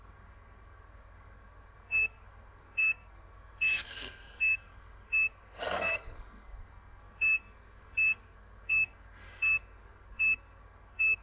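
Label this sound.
patient monitor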